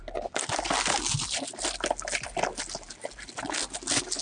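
Clear plastic shrink wrap being torn and peeled off a sealed box of trading cards, a dense run of crinkling and crackling with sharp snaps.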